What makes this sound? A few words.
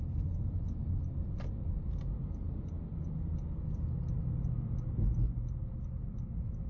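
car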